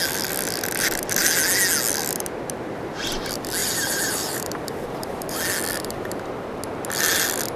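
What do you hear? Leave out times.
Shallow river water rippling and babbling over stones close to the microphone, with irregular fine crackling and clicking that comes and goes.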